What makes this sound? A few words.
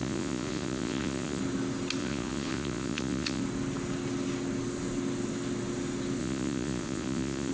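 machine hum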